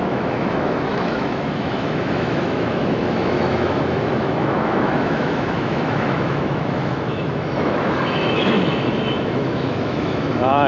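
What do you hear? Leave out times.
Dense street traffic: a steady wash of motorbike and car engines and tyres passing close by.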